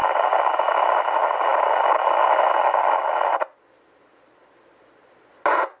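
Kenwood TR-7500 2-metre FM transceiver's speaker putting out a steady, buzzy hiss from a noisy repeater signal, which cuts off abruptly about three and a half seconds in as the squelch closes. A short burst of noise follows near the end. The noise is put down to bad filtering somewhere in the linked repeater system.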